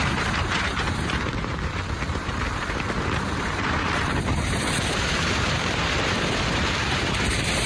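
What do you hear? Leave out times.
Wind buffeting the microphone of a moving vehicle over road noise: a steady, loud rushing with uneven gusts throughout.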